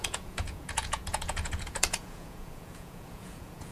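Typing on a computer keyboard, entering a password: a quick run of keystrokes for about two seconds, ending with one louder key press, then only a low steady hum.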